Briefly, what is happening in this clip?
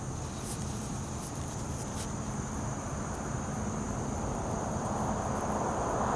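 Crickets and other insects chirping in a steady, high chorus.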